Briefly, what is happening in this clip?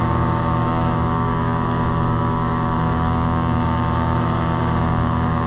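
Tandem paramotor trike's engine and propeller running at steady throttle in flight, a loud, even engine note that holds the same pitch throughout.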